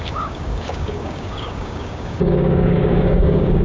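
A few faint bird calls over quiet outdoor air, then, from about two and a half seconds in, the loud steady drone of a floatplane's engine and propeller flying overhead.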